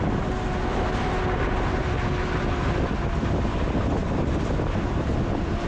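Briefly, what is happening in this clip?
A vehicle's engine running steadily while it travels, under a heavy low rumble, with a faint pitched hum that drifts slightly in pitch.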